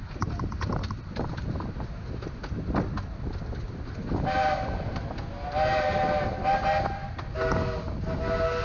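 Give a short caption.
15-inch-gauge railway locomotive whistles sounding over the steady rumble and clatter of a running train.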